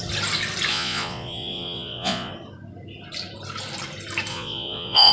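Water poured from a small cup into an aluminium kadai, splashing onto the metal, with a short click a little over one and a half seconds in. Near the end comes a sharp clink, the loudest sound.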